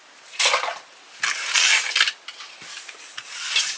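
Rubbing and scraping from objects being handled, in three bursts, the longest and loudest about one and a half seconds in.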